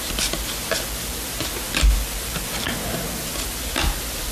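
Trading cards flipped through by hand: faint sharp clicks and soft taps of card stock, about one a second, over near silence.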